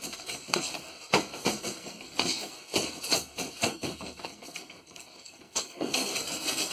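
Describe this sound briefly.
Front kicks striking a freestanding punching dummy, which knocks and rocks on its weighted base: a run of sharp, irregular thuds and knocks.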